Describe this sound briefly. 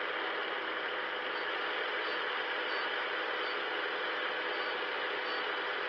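Harbor Freight angle grinder running steadily with an abrasive disc pressed against the edge of an aluminum wheel rim, sanding out gouges. A constant motor tone runs under the hiss of the disc on the metal.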